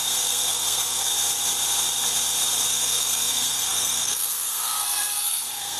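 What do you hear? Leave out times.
Contractor's table saw running steadily while a miter sled is pushed through wood to cut miters, the blade sawing through the stock.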